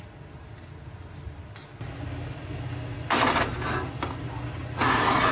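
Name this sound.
tortilla chips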